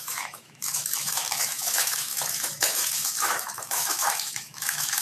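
Plastic wrapping and a rolled diamond-painting canvas crinkling and crackling as they are handled and unrolled, starting just under a second in.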